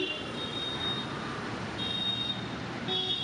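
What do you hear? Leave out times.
Steady road traffic noise with vehicle horns honking several times in short flat-pitched toots.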